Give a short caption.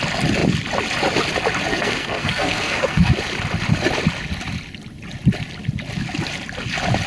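Shallow muddy water splashing and sloshing as a person gets up and wades through it, calf-deep, with wind buffeting the microphone.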